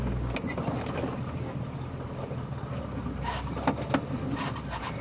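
Off-road vehicle's engine pulling steadily under load up a hill climb, heard from the driver's seat, with sharp knocks and rattles from the body over rough ground, a cluster of them near the end.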